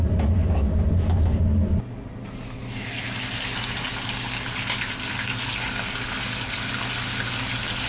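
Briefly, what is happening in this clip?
A large piece of beef sirloin searing in hot oil in a stainless steel frying pan, sizzling steadily.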